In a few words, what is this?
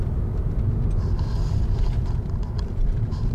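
car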